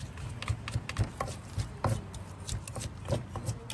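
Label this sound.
kitchen utensils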